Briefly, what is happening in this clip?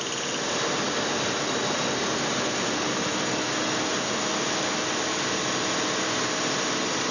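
Ford 5.4 V8 engine held at about 3,000 rpm in park, giving a loud, harsh, annoying noise that comes from a restricted exhaust: plugged catalytic converters building 6 to 9 psi of back pressure, with pressure escaping from somewhere in the intake, crankcase or exhaust.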